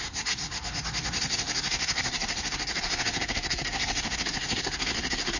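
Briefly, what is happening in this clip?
Wooden hand-drill spindle spun back and forth between the palms on a willow hearth board, the tip grinding into the wood with a fast, rhythmic rasping as it chars a hole for a friction-fire ember.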